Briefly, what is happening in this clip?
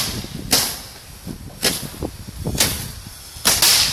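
Multi-shot firework firing its shots one after another.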